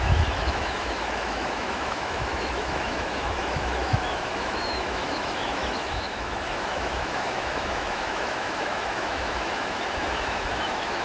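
Steady wind noise, an even hiss, with a couple of low gusts buffeting near the start and faint short high chirps scattered through it.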